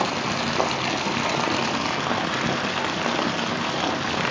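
Steady rushing hiss of water, unbroken and even throughout.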